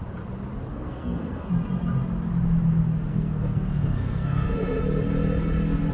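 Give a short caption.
Road traffic running past: a steady rumble of cars.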